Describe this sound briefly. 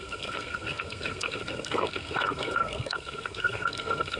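Underwater sound on a coral reef: a continuous dense crackling of small clicks over a steady high hum.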